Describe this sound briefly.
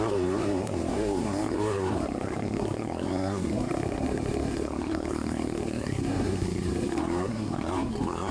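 Demon X 170cc single-cylinder four-stroke pit bike engine running as it is ridden along a dirt track, at a fairly even pitch that wavers slightly with the throttle.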